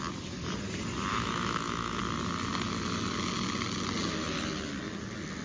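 A field of motocross dirt bikes revving together at the starting gate, held at high revs, then launching off the line near the end as the gate drops.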